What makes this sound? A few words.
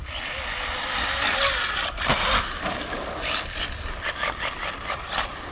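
RC car engine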